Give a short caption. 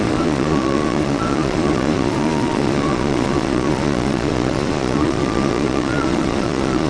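Steady cabin noise inside a Boeing 737-400 in flight: the constant drone of its CFM56-3 turbofan engines and airflow over the fuselage, an even rushing noise strongest low in pitch.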